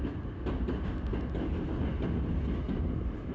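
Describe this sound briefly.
Running sound inside a Hankyu 5300 series electric train car under way: a steady low rumble of wheels on rail.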